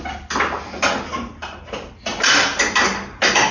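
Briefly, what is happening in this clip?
Steel mower deck of a John Deere lawn tractor being fitted by hand: irregular metal clanks, knocks and sliding scrapes, with a few sharp clanks.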